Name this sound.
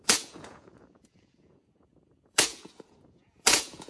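rifle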